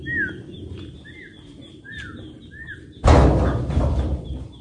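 A heavy oil palm fruit bunch thrown into the raised steel bed of a dump truck lands with a loud thud about three seconds in, followed by a rumble that dies away over about a second and a half. Before it, a bird calls repeatedly with short rising-and-falling whistles.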